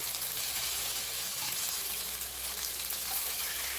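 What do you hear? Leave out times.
Fettuccine and tomato sauce sizzling in a hot nonstick frying pan while being stirred and tossed with a wooden spatula, with light scattered clicks of the spatula against the pan.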